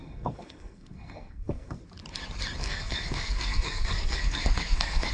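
Shimano Vanford spinning reel being cranked to work a jig, with a whir and rapid clicking. It gets louder about two seconds in as the retrieve speeds up.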